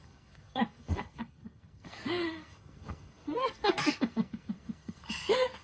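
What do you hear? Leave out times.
A toddler giggling and squealing in short high-pitched bursts, with quick runs of breathy laughter.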